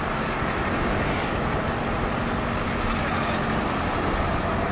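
Diesel tractor engines running steadily as a John Deere tractor approaches, a Massey Ferguson tractor running alongside.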